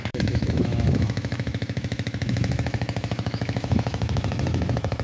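An engine running steadily, its exhaust a rapid, even putter of about twenty beats a second over a low hum.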